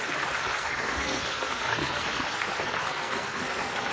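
Hot-spring water raining down from a mineral-crusted arch onto the pool's surface, a steady dense splashing close to the microphone.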